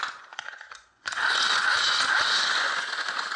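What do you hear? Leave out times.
Plastic Robocar Poli toy police car's geared wheel motor whirring with a fast clicking rattle as its wheels are spun by hand.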